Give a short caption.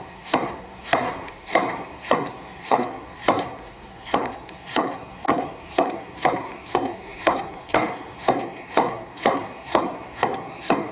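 Cleaver slicing a cucumber on a wooden chopping board.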